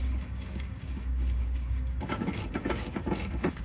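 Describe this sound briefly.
Hand ratchet wrench clicking as it runs in a brake caliper bracket bolt, with small metal tool-handling clicks.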